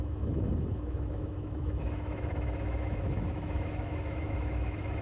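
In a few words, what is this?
lathe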